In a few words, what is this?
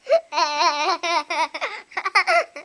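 child laughing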